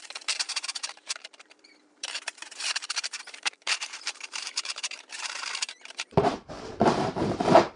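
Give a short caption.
Plastic snow shovels scraping and pushing snow along the ground in repeated strokes.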